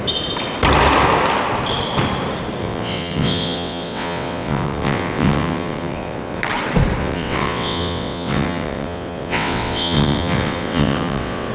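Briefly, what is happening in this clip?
Handball play on an indoor court.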